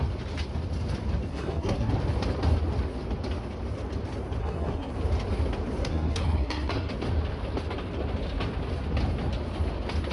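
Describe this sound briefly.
1925 Vulcan steam locomotive hauling its train, with a steady low rumble and clatter of wheels on the rails.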